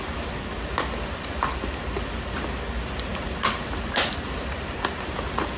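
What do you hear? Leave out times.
Clear plastic moss pole being handled and clicked shut: scattered light plastic clicks.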